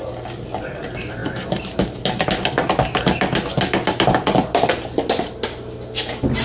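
A utensil stirring pancake batter in a plastic measuring cup, tapping quickly against the cup in a fast run of clicks for a few seconds after a quiet start. A short burst of rushing noise follows near the end.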